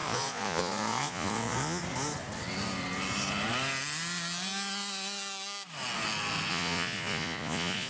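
Small two-stroke youth motocross bike engines revving hard, their pitch rising and falling quickly with each twist of the throttle and gear change, sometimes more than one engine at once. About two thirds of the way through, one long climbing rev cuts off abruptly.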